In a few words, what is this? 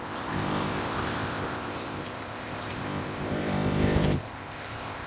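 noise swell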